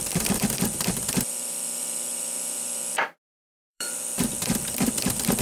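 Typewriter-style key clacks in quick, irregular strokes over a steady high hum. The clacks stop about one and a half seconds in, the sound cuts out completely a little after three seconds, and the clacking resumes about a second later.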